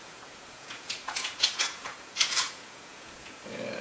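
Small clicks and crinkles of batteries and their packaging being handled while unboxing. A quick run of them starts about a second in and lasts under two seconds.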